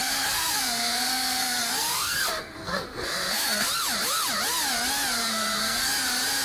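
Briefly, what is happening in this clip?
FPV racing quadcopter's brushless motors whining, their pitch rising and falling with the throttle.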